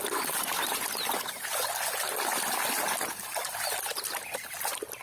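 Plastic toy vehicles being swished and scrubbed by hand in a basin of muddy water: splashing, sloshing and trickling water with small knocks of plastic.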